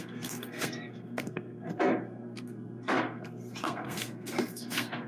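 Thick butter slime being squeezed and folded by hand on a tabletop, giving a string of short sticky clicks and squelches, about two a second.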